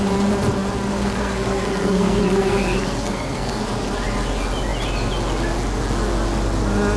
Beselich, Deutschland - bee hive
Beselich, Niedertiefenbach, Ton, former clay pit, bee hive
(Sony PCM D50)